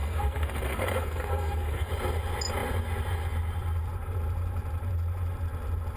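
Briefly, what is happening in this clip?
Arctic Cat Wildcat 1000 UTV's V-twin engine running steadily under way, heard from the open cab, with a heavy low rumble of wind on the microphone.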